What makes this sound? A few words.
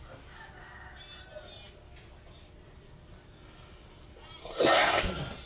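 cough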